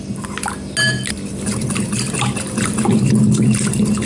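Metal spoon stirring tomato paste into water in a glass bowl, the liquid sloshing, with many small clinks of the spoon on the glass and one sharper ringing clink about a second in.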